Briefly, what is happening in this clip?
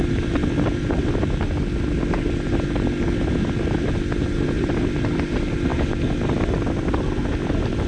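Barton Volcano 50cc moped's small engine running at a steady cruise, its constant hum mixed with heavy wind rumble on the camera microphone.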